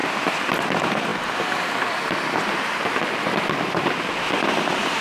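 Fireworks display shells bursting: a run of sharp bangs at irregular intervals, several close together at times, over a steady hiss.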